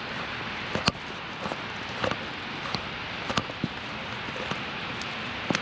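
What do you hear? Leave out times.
Street ambience in a wet snowstorm.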